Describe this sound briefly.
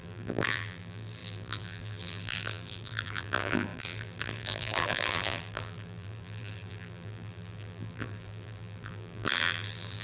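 Hard plastic toy pieces clicking, snapping and rustling as they are handled and pried apart.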